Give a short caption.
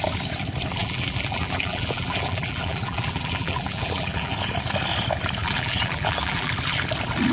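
Shallow pond water trickling and pouring through a narrow gap cut in a mud bank into a woven bamboo basket, the outflow that carries small barb fish into the basket trap.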